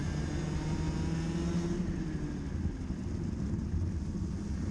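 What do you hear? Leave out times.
Racing go-kart engine at race speed, recorded onboard from the kart itself: its pitch climbs as it accelerates and drops off into the corners, several times over, above a steady low rumble.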